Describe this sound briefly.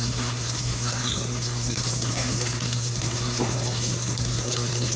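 Steady stovetop sizzle with light scattered crackles as an egg poaches, over a steady low hum.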